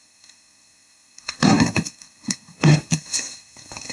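About one and a half seconds in, two solid knocks come about a second apart, followed by a few lighter knocks near the end: objects being handled and set down.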